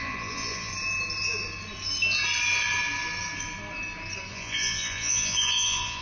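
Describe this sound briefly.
Chime-like tinkling from a mechanical kaleidoscope sound sculpture: many small pieces struck in turn, each ringing on in overlapping high tones.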